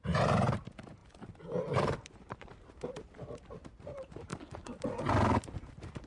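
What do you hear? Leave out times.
Zebras calling.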